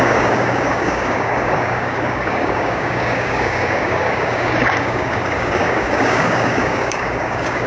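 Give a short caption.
Steady rush of water washing against a rocky shore, with a few sharp, isolated clicks.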